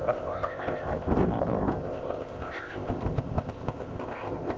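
Busy city street noise, traffic and indistinct voices, loud and continuous.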